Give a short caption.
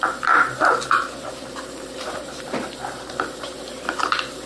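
Purple foam-bead clay being squeezed and pulled apart by hand.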